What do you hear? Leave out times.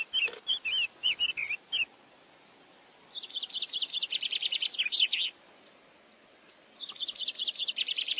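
Small birds calling.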